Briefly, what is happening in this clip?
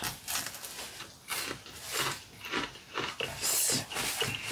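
Close-miked eating sounds: biting and chewing breaded fried pork cutlet, with mouth noises, many small clicks and a few louder, longer stretches.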